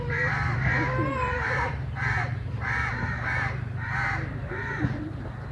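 A bird calling over and over, short arched calls about two a second that grow fainter towards the end, over a low steady hum.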